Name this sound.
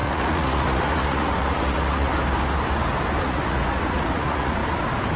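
road traffic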